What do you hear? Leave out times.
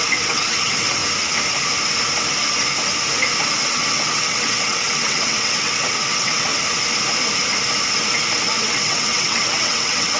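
Large sawmill band saw running, a loud steady hiss with a high whine that holds unchanged throughout.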